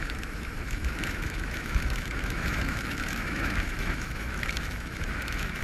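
Rain falling on and around an open canoe, with wind buffeting the microphone: a steady dense hiss of drops with fine ticks over a deep, gusting rumble.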